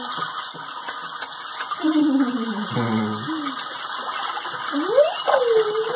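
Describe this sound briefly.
Kitchen faucet spray running steadily into a sink of bathwater. Over it, a baby makes high wordless sounds that glide down in pitch.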